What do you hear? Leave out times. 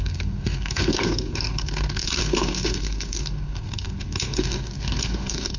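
Snap-off utility-knife blade shaving flakes off a bar of dry soap: a continuous run of crisp scraping strokes, with the brittle chips crackling as they break away.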